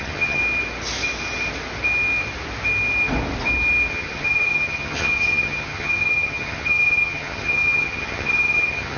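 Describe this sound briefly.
Dump truck's reverse alarm beeping while the truck backs up.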